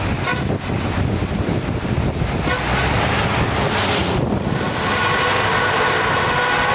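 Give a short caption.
Road, wind and engine noise from riding in a 1950s Ford Fairlane among other classic cars.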